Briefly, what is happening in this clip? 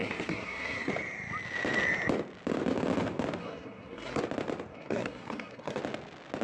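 Fireworks going off in quick succession, a dense run of bangs, pops and crackle.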